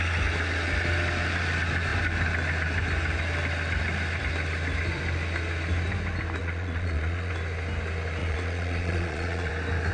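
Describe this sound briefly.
Tractor engine running steadily with a low drone, its cage wheels churning through the mud and water of a flooded rice paddy.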